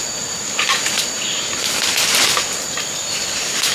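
Dry bamboo leaves and twigs crackling and rustling in a few short bursts as a person moves through the undergrowth, the loudest a little past halfway. Behind it, a steady high-pitched insect drone.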